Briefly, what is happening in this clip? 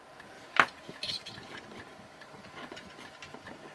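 Small plastic toy car parts being handled and fitted by hand, giving scattered light clicks and knocks.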